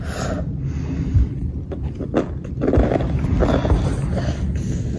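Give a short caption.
A child biting and chewing a crunchy cereal snack ball.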